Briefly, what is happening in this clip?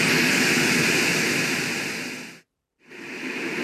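Hatch Rest Mini sound machine stepping through its built-in soothing sounds.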